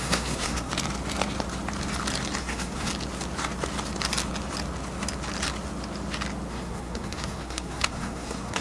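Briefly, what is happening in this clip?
Soft rustling and light scratching of a small reversible egg-to-penguin plush's fabric being handled and turned inside out, in many short, faint crinkles.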